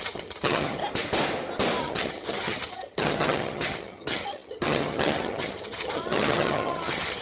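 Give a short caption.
Consumer fireworks going off in quick succession: a rapid string of sharp bangs and crackles as rockets launch and burst.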